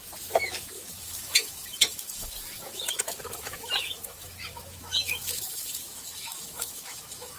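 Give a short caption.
Food preparation at a wood-fired pan: irregular sharp clicks and knocks as sausages go into the frying pan and are handled, and a knife starts on a wooden chopping board, over a faint hiss.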